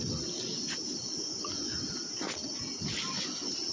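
Insects chirring steadily in a continuous high-pitched band, with a single sharp click about two and a half seconds in.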